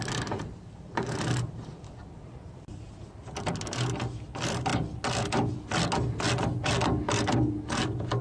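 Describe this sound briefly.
Hand socket ratchet clicking in quick bursts as it turns a bolt.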